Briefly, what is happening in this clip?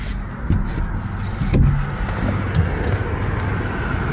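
Handling noises in a car cabin.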